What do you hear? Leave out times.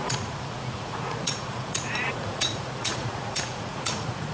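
A hammer driving a metal stake into gravel ground: about eight sharp, ringing metallic strikes.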